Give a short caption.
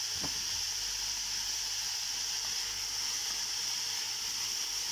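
Sliced onions and curry leaves sizzling steadily in hot oil in a frying pan, with a few light knocks of a spatula stirring them.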